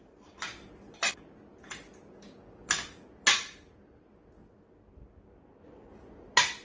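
Sharp metal clicks and clacks as the stamped-steel top cover of a GHK AKMS gas blowback airsoft rifle is fitted back onto the receiver: about seven separate clacks, the loudest a pair near the middle and another pair near the end.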